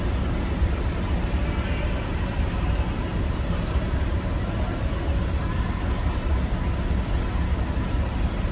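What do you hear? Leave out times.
Steady low rumble of a Ford E150 van running, picked up by a dash cam microphone inside the van.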